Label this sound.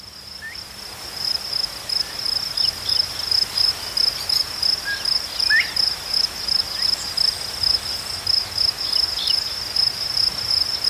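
insect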